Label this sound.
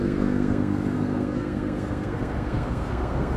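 vehicle engine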